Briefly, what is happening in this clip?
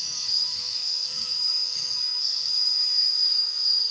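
Angle grinder running with a steady high whine, its abrasive disc grinding rust off a clamped steel knife blade.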